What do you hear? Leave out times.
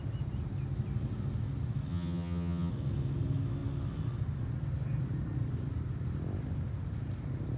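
Diesel engine of a rail track maintenance machine running with a steady low drone as the machine pulls away along the track.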